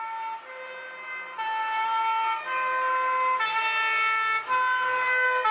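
Two-tone siren of a fire engine, switching between a higher and a lower note about once a second.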